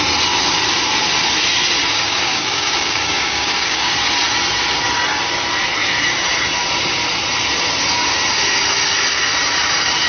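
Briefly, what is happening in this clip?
Band saw mill running steadily as it rips through a large red-heartwood log.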